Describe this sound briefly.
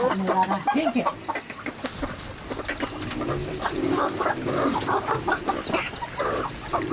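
Farmyard ducks quacking and chickens clucking, many calls overlapping.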